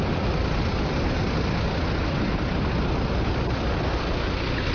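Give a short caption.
Racing kart's engine running hard at speed, heard from a camera mounted on the kart itself. Loud and steady throughout, with no let-up.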